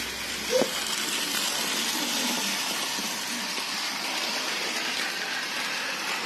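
Rail King battery-powered toy train running along its plastic track: a steady, even whirring hiss of the small motor and wheels.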